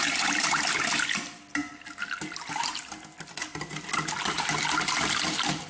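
Wire whisk beating a runny mixture of eggs, sugar, melted butter and lemon juice in a clear bowl: rapid wet clicks and splashes of the wires against the bowl. It goes quieter after about a second and a half, picks up again around three and a half seconds, and fades near the end.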